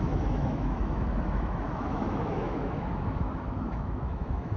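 Steady outdoor city ambience with a low rumble of wind on the microphone and no clear single event.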